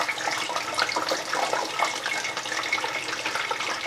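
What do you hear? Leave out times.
Pork belly pieces deep-frying in hot oil in a wok: a dense sizzle full of crackles and pops.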